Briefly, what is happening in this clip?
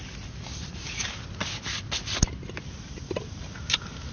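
Handling of a clay cooking pot on a wood fire: light scrapes and rubbing as it is covered with its clay lid.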